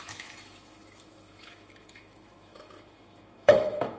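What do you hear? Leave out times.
Fish broth poured from a stainless steel pot through a mesh sieve into a steel bowl.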